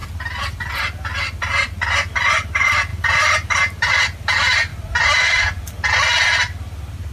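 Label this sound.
chicken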